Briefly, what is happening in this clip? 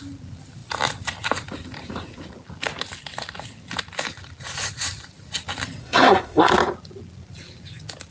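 Paper crinkling and rustling as a stuffed paper craft is handled, with scattered crackles throughout.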